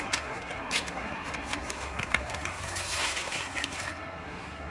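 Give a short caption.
Self-service car wash lance spraying low-pressure soapy water for the wheel-wash cycle, with crackling spatter over a steady low hum.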